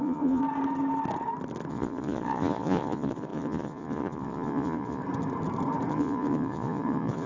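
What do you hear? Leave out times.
Off-road vehicle driving over a rough dirt track: the engine runs under a noisy mix of frequent knocks, and its note comes and goes.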